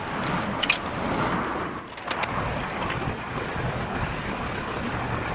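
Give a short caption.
Irregular sharp clicks, knocks and clanks of hand-tool work bolting heavy timber sills onto a truck's steel chassis frame.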